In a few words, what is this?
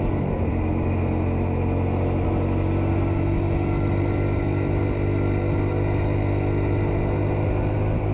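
go-kart engine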